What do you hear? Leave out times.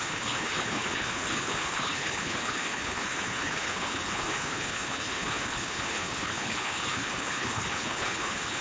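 Steady rushing of a river in flood, with the water surging over the deck of a suspension bridge.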